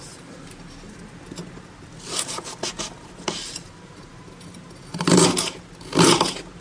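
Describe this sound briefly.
Kitchen knife cutting through fresh ginger root on a wooden cutting board, one separate cut at a time.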